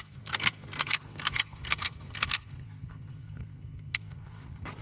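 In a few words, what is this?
rifle handling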